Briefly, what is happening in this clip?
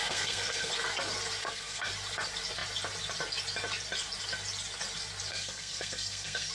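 Chopped seasonings, sweet pepper, garlic, scallion, hot pepper and carrot, hit hot oil in an aluminium pot and sizzle. The sizzle starts suddenly and slowly dies down as they are stirred. A metal spoon clinks and scrapes against the pot throughout.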